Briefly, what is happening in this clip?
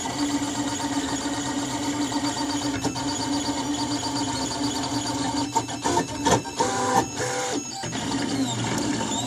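Printrbot Simple Metal 3D printer printing.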